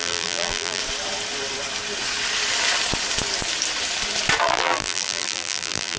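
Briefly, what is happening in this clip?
Flour-dredged venison backstrap frying in hot oil in a cast iron skillet, a steady sizzle that grows louder as more pieces go into the pan, with a few sharp clicks.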